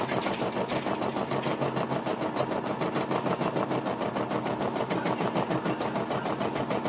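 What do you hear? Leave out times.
Brother SE425 embroidery machine stitching steadily, a fast, even needle rhythm as it sews out an embroidery design through quilted fabric in the hoop.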